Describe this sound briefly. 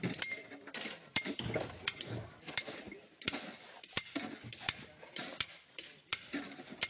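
Rock being cut by hand.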